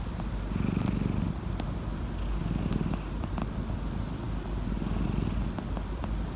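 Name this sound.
kitten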